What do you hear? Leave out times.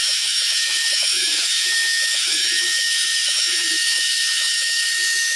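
CNC machine's router spindle running at speed as it cuts gasket paper, giving a steady high whine over a hiss. A lower whir comes and goes in short spells underneath.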